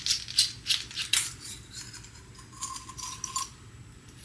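Light clicks, clinks and scrapes as a small carabiner straw case is pulled open and a metal straw is slid out, with a short faint squeak about three seconds in; the handling stops shortly before the end.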